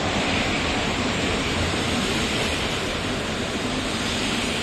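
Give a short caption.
EP07 electric locomotive and the Intercity passenger coaches behind it rolling past close by as the train pulls in to stop: a rushing noise of wheels and running gear.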